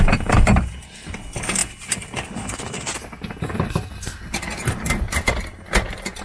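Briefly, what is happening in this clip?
A Cessna Caravan door being pulled shut.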